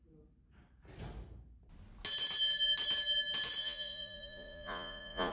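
Brass hand bell with a wooden handle rung about three times, a little over half a second apart, a bright ringing tone that then slowly dies away. Two knocks near the end.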